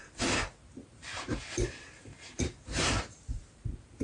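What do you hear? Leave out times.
Wood-carving V-gouge with rounded corners cutting into wood by hand.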